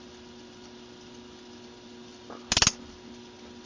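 A single sharp knock or clatter, lasting about a quarter of a second, a little under three seconds in, just after a faint tap. Under it, a steady low hum with faint hiss.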